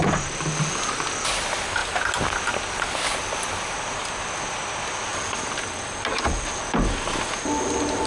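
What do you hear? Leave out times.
Scattered clicks and knocks of small camping gear being handled and hung on pegboard hooks inside a small van, over a steady hiss of rain.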